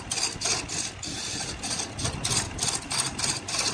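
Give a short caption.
Wood lathe running while a hand-held turning chisel cuts into a large spinning wooden cylinder: a rough, continuous scraping hiss of the cut over the lathe motor's hum, wavering in loudness with many brief breaks as the tool works along the surface.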